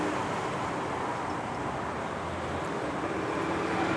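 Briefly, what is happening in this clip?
Steady background road-traffic noise.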